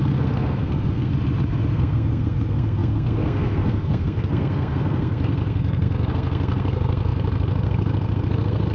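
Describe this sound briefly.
Harley-Davidson Sportster Iron 883's air-cooled V-twin engine running steadily while riding, its pitch shifting a little at times as the throttle changes, with wind and road noise.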